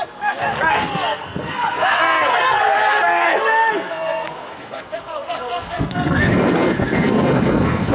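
Players and spectators shouting across an outdoor football pitch during play, the calls loudest in the first few seconds. A loud, even rush of noise with voices in it follows and cuts off suddenly near the end.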